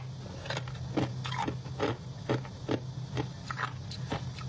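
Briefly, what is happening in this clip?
Hard clear ice being bitten and chewed.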